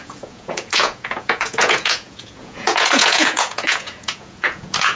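Thin plastic water bottle crackling and crinkling in several bursts of sharp clicks as it is gulped down fast, its sides caving in under the suction.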